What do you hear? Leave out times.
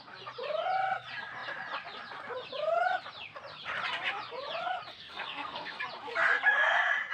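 A flock of chickens clucking and calling over one another, with a rooster crowing.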